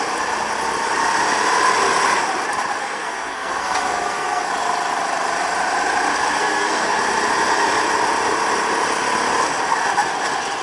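Go-kart engine heard from onboard the kart: its revs climb, drop back for a moment about two and a half seconds in, then rise again and hold steady under throttle.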